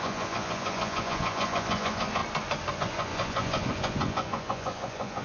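A bulldozer working sand: a fast, even clanking of about four clanks a second over steady engine noise.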